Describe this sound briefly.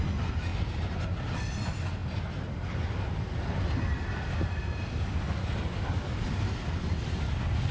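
Freight cars, mostly coal hoppers, rolling past close by: a steady rumble of steel wheels on rail with repeated clicks over rail joints.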